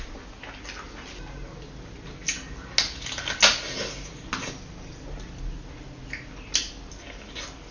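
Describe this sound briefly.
Close-miked hand-eating sounds: fingers mixing rice and curry on a steel plate and tearing fried chicken, with scattered irregular clicks and knocks against the plate and chewing.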